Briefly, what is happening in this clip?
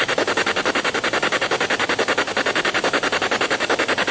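Spirit box sweeping through radio stations: fast, choppy pulses of static.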